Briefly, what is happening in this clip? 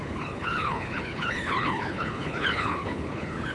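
A crowded seabird colony, many birds calling at once with short calls that fall in pitch, over the steady wash of surf against the rocks.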